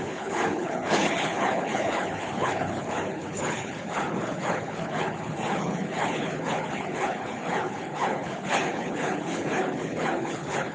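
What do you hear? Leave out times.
Indistinct voices and general work noise, with a few sharp knocks.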